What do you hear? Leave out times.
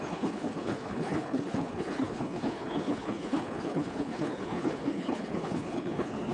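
Parade percussion: drums played in a fast, loud, unbroken rattle.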